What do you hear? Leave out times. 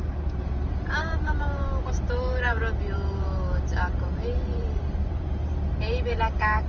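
Steady low rumble of engine and road noise inside a moving car's cabin, with a person's voice heard over it in two stretches.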